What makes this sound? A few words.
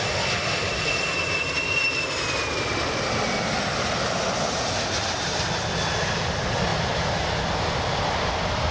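jet airliner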